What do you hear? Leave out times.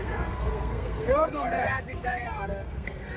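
Men talking close by over background crowd babble, with a steady low rumble underneath.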